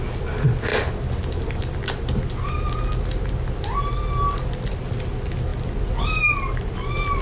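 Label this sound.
kitten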